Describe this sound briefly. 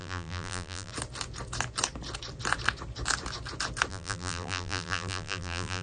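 Two guinea pigs chewing raw red and yellow bell pepper chunks: a faint, rapid crunching of many small crisp clicks, coming in spurts.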